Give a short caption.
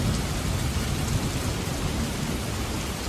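Heavy downpour of rain falling steadily.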